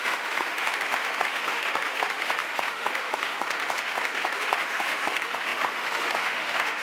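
Audience applauding: dense clapping from many hands that eases off slightly near the end.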